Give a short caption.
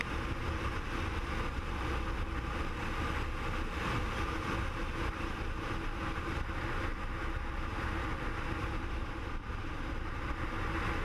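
BMW R1200R motorcycle's boxer twin engine running steadily at cruising speed, heard from a camera mounted on the moving bike, with no gear changes or sudden revs.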